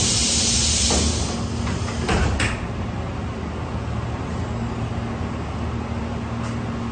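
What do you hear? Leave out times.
Tobu 8000 series train doors closing from inside the car: a hiss of compressed air.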